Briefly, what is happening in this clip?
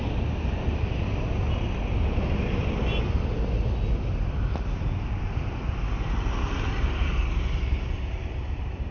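EMD WDP-4 diesel locomotive's two-stroke V16 engine working hard as it accelerates past.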